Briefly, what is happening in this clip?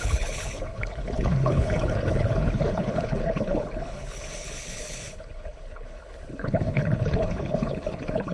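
A scuba diver's regulator breathing, heard underwater.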